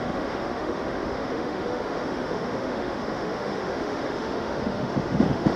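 Steady rush of wind and water, with a few low gusts buffeting the microphone near the end.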